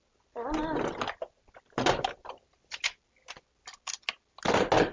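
Small thuds and clicks of toy pieces and packaging being handled and set down on a wooden table, with two louder thuds about two and four and a half seconds in. A short voice sound, like a hum, comes about half a second in.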